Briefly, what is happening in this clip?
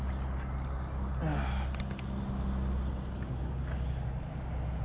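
Steady low drone of a running engine.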